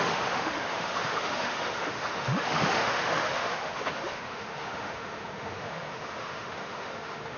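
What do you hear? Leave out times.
Small ocean waves breaking and washing up a sandy beach.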